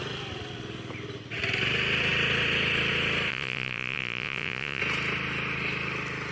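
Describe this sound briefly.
Small petrol scooter engine running steadily while the scooter is ridden slowly.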